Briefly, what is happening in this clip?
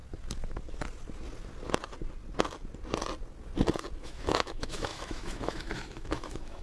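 Shaved ice crunching close to a lapel mic: a metal spoon stirring and scraping through matcha-dusted shaved ice in a plastic tub, mixed with ice being chewed, in a dense run of sharp crackles.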